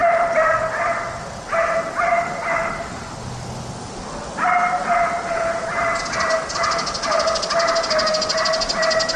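A pack of deer-hunting hounds baying in the woods on a deer drive, giving runs of quick barks. They break off for a couple of seconds around the middle, then start again and keep on.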